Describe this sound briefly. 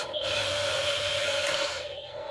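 RC toy excavator's small electric motors and gearboxes whirring in several bursts as the boom and bucket move, over a steady hum.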